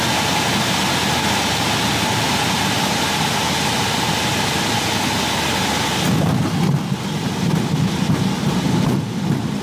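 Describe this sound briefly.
Cockpit noise of a single-engine propeller light aircraft on final approach.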